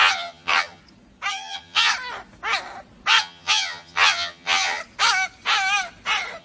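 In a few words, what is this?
dog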